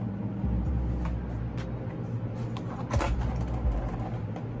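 Cardboard shipping box being handled and the retail box inside it shifting against it: scattered cardboard scrapes and taps, the loudest a short scrape about three seconds in.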